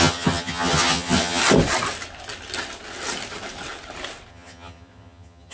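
Tissue paper rustling and crinkling as a shoe is unwrapped and lifted out of a cardboard shoebox, with a soft knock a little under two seconds in. The rustling dies away about four and a half seconds in.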